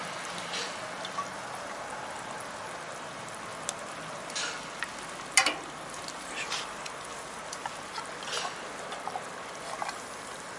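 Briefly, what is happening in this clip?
Beef stew simmering in a pot over a charcoal fire: a steady bubbling hiss with scattered sharp pops and crackles.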